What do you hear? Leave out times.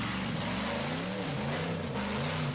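Rock bouncer buggy's engine revving in repeated bursts, its pitch rising and falling over and over as it climbs over rocks under load.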